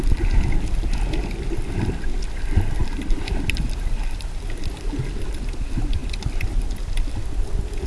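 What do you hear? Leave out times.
Underwater water noise picked up by a submerged camera: a muffled, uneven low rush of moving water that surges and eases, with faint scattered clicks.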